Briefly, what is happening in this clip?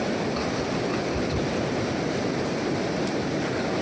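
Bare feet stepping in wet mud.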